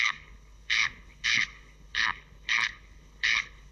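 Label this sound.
animal call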